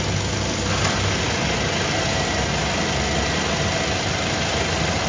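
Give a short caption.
Mazda 3's 2.3-litre four-cylinder petrol engine idling steadily, heard from the open engine bay.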